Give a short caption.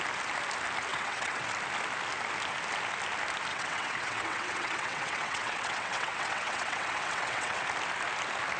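Large audience applauding steadily.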